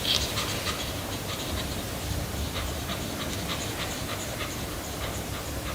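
British shorthair mother cat panting fast and faintly through an open mouth, about three breaths a second.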